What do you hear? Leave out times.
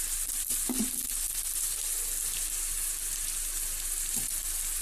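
Chopped greens sizzling steadily in a nonstick frying pan, with a few short knocks and scrapes of a wooden spoon against the pan.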